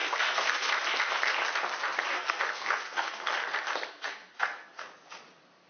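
Audience applauding a speaker's introduction, a dense clatter of clapping that thins out about four and a half seconds in to a few last claps.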